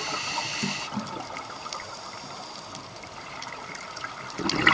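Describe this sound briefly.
Scuba diver breathing through a regulator underwater.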